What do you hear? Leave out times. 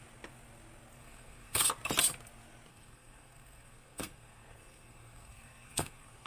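Plastic rice paddle tapping and scraping against an aluminium pot while thick sticky rice is stirred and scooped.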